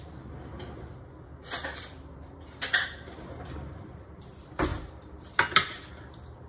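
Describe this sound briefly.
Metal spoon clinking against a glass baking dish while mixing cubed pork in its marinade.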